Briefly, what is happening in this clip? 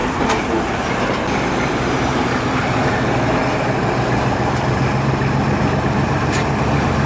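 BR Class 14 diesel-hydraulic shunter D9521's Paxman Ventura engine running steadily while the train is under way, with the rumble of the wheels on the track.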